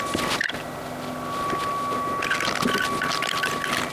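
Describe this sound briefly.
Wet silicone being squeezed from a tube and worked into a tape-lined mould: small squelches, clicks and scrapes of the nozzle and plastic spreader.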